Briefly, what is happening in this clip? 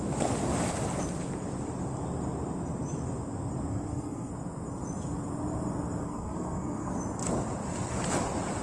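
A steady chorus of insects trilling high.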